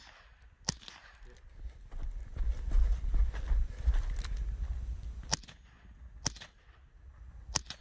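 Ruger SR-1022 semi-automatic .22 rifle firing: two sharp shots about a second apart, each with a short echo, then after a pause four more spaced shots in the last three seconds. In the pause there is a louder stretch of low rumbling noise on the microphone.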